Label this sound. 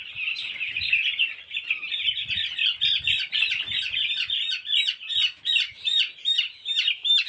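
chicks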